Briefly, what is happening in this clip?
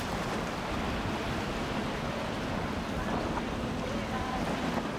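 Steady wash of waves and surf with wind buffeting the microphone, over the drone of a center-console boat's twin outboard motors running at speed.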